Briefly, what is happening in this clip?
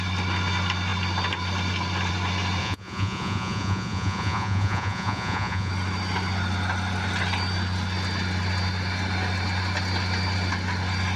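Heavy diesel engine of a Wirtgen WR 240 soil recycler running steadily with a low drone.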